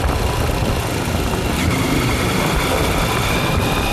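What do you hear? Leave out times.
Motor vehicle engines running.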